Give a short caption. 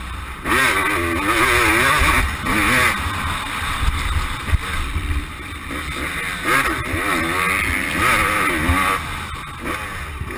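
Motocross bike engine heard from the rider's helmet camera while riding a lap, its pitch rising and falling over and over as it accelerates, shifts and backs off.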